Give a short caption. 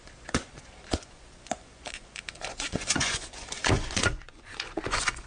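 Stiff plastic blister packaging crackling and snapping as screwdrivers are worked out of it by hand.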